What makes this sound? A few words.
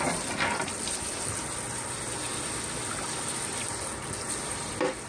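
kitchen faucet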